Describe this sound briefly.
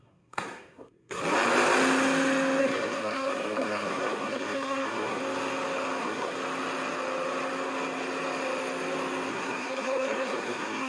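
Philips HR2042 blender's 290 W motor driving the four-blade grinding mill, grinding granulated sugar into a fine powder.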